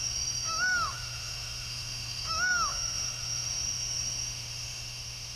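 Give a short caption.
Laughing falcon calling.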